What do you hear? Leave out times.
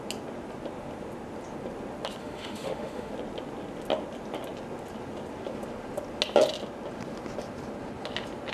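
Plastic bowl being pushed and tipped across a tile floor by an African red-bellied parrot.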